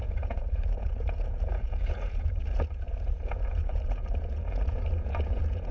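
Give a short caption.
Wind buffeting the microphone of a handlebar-mounted camera as a cyclocross bike rides over bumpy, muddy grass, with a steady low rumble and scattered knocks and rattles from the bike.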